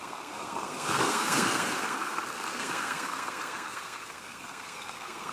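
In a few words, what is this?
ocean waves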